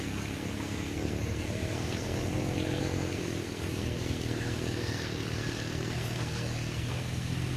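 An engine running steadily, its pitch drifting slightly up and down.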